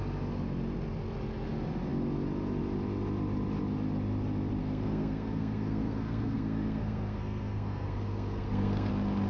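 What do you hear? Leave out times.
Side-by-side UTV engine running under way, heard from on board, its pitch rising and falling with the throttle.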